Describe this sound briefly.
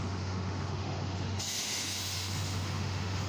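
A heavy vehicle's engine runs with a steady low drone.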